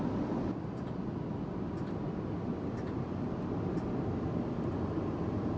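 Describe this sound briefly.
Steady noise inside an Airbus A350-900's cabin in cruise, with air and engine noise weighted toward the low end, changing in level and colour at a few points.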